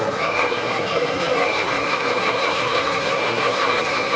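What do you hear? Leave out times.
Milling machine running a boring head, its boring bar cutting the cast-iron end boss of a milling vise to open the screw hole for a bush.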